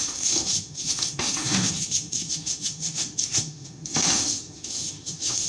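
Wooden spoon stirring and pressing raw minced pork filling in a pan: irregular soft, wet squishing and scraping strokes, with a louder one about three and a half seconds in.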